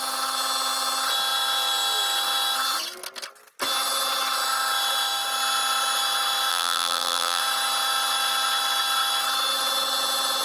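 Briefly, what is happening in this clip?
Metal lathe running steadily with its chuck spinning, a constant whine of several tones from its gearing.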